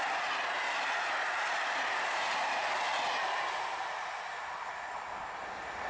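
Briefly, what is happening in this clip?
Two electric-hauled passenger trains passing in turn at speed: an EU07 locomotive with its TLK coaches.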